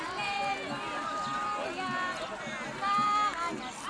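Voices of adults and children in a crowd, talking and calling out over one another. Some high children's voices are held briefly, and the voices get louder just after three seconds in.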